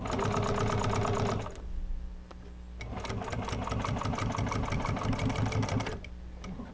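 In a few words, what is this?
sewing machine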